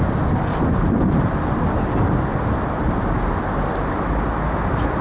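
Wind rumbling on the microphone over a steady low outdoor city rumble, with a brief stronger gust about a second in.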